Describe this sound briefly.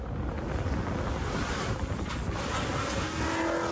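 Heavy wind buffeting the microphone held out of a moving car's window, over road and engine noise.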